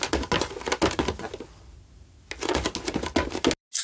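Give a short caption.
Craft supplies being handled and set down on a table.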